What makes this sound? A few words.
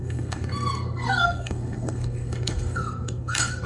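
squeak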